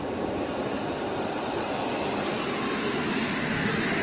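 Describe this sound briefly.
Radio-controlled F/A-18 model jet's turbine engine running with a high whine that rises in pitch as it throttles up. It grows louder.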